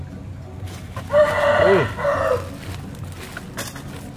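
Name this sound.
rooster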